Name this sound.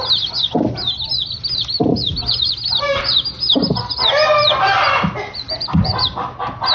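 chicks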